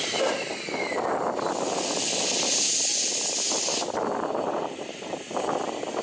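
JNR Class C11 steam locomotive letting off steam: a loud hiss starts about one and a half seconds in and cuts off sharply about two and a half seconds later, over a steady lower rushing noise. A thin tone glides down in pitch at the start.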